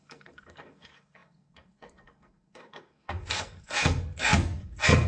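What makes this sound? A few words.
cordless drill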